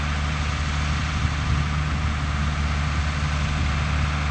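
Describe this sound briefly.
Fendt Farmer 311 LSA tractor's four-cylinder diesel engine running at a steady speed while it pulls a rotary tedder through cut grass. It grows gradually louder as the tractor comes closer.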